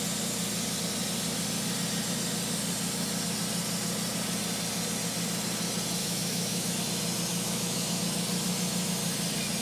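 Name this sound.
bandsaw mill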